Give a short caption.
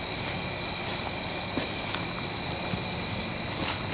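Steady chorus of night insects, crickets trilling continuously on a high pitch with a fainter lower band beneath, and a few soft snaps now and then.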